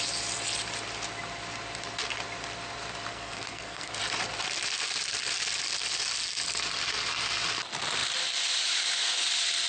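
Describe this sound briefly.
Twin-shaft shredder's steel cutter blades running with a steady motor hum while they grind crunchy snack foods, giving dense crackling and crunching. The crunching comes in several separate spells that start and stop abruptly.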